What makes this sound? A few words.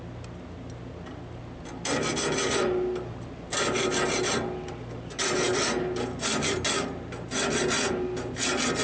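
file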